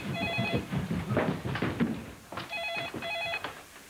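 Telephone ringing with a double ring: two double rings about two and a half seconds apart. A jumble of low thuds and knocks falls between them.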